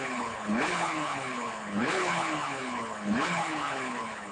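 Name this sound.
motorcycle engine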